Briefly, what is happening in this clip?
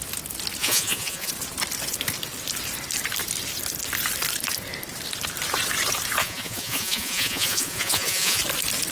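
Wet clay mud being squeezed, pressed and patted by hand, giving many small wet clicks and squelches over a soft hiss.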